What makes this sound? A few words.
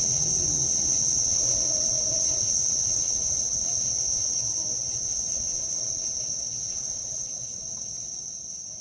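cricket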